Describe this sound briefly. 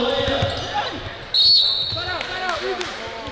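Basketball game in a large echoing gym: voices from the crowd and court, with a basketball bouncing on the hardwood floor.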